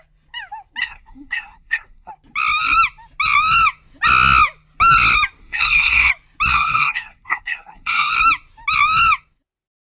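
A primate calling: a run of short, quick chirps, then about ten loud, drawn-out calls a little under a second apart, stopping shortly before the end.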